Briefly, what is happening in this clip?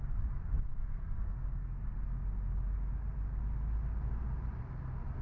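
Road noise inside a moving car's cabin.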